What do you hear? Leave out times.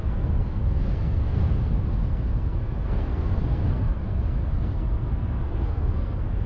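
Steady wind noise buffeting a car-mounted GoPro action camera's microphone, over the low rumble of tyres and road noise from the moving car.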